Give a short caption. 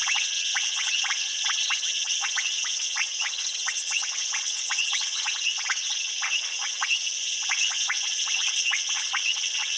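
Chorus of frogs calling at a waterhole at night: many short, clicking calls overlapping in a rapid, irregular stream, over a steady high-pitched insect trill.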